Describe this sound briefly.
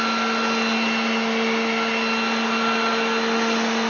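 Garden Gear 1800 W electric push vacuum and blower running steadily: a constant motor hum and whine over rushing air, held at one pitch throughout as it is pushed back and forth over artificial grass.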